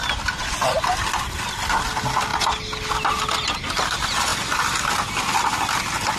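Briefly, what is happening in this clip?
Single-wheel hand hoe pushed through the soil between rows of young maize to cut out weeds: its blade scrapes and the clods crackle in faint, irregular clicks, with a few sharper knocks.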